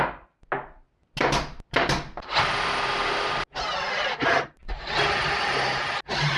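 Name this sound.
cordless drill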